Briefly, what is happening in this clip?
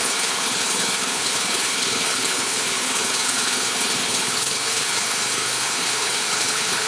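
Tecumseh vertical-shaft lawn mower engine running steadily at its governed speed.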